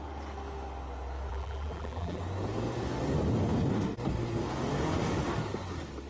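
Jeep Wrangler Rubicon engine pulling steadily under load up a steep dirt ledge, then revving up about two seconds in as the front tyres spin and spray dirt. The revving and spinning are loudest a little before the middle and ease off near the end.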